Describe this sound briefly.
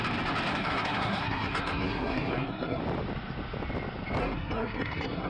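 Large wheel tractor scraper's diesel engine running loudly as the machine drives close past.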